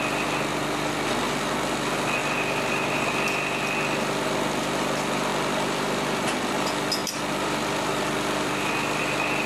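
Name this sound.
workshop machine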